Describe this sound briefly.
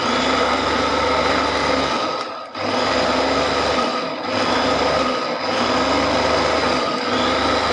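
Electric mini chopper with a plastic push-top motor head grinding shallots, garlic, candlenuts and spices with water into a paste.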